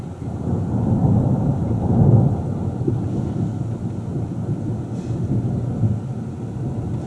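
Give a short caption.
Rolling thunder.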